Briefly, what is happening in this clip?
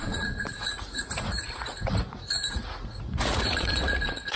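A bird dog's collar bell tinkling as the dog works on point.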